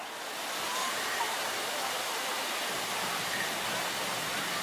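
Several waterfalls splashing down rockwork, a steady rush of falling water that swells in over the first second and then holds even.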